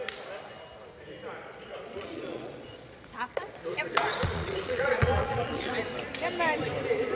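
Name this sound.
buzzer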